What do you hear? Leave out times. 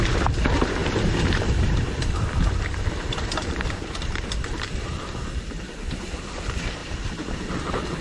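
Mountain bike riding down a rough dirt downhill trail: tyres on dirt with rattles and knocks from the bike over the bumps, under a heavy wind rumble on the camera's microphone.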